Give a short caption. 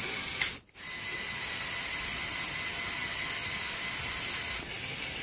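Electric motor and plastic gear train of a Lego Technic 42009 mobile crane whirring as it works the boom.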